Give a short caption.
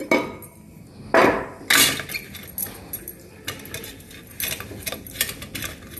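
Idli-stand mould plates clinking and knocking against each other and the stand as they are handled after greasing: a scatter of short, sharp clinks.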